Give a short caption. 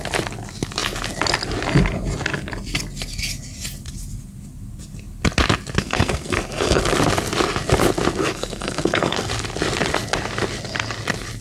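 Bare hands squeezing and crushing crumbled reformed magnesia gym chalk in the palms: crisp, gritty crunching and crumbling as lumps break and powder falls through the fingers.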